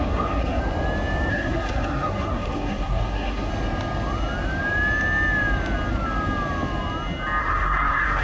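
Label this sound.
siren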